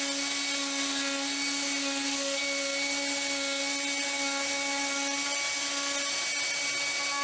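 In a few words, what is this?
CNC router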